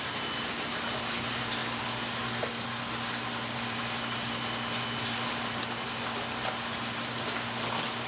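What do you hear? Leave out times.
A steady electric machine hum over a constant noise bed, with a few knocks on top.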